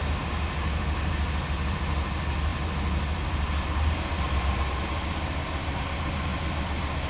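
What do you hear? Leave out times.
Freshly rebuilt Gen VI 454 big-block Chevy V8 (7.4 L) running on its first start for ring break-in, idling as the pickup is backed slowly out of the shop.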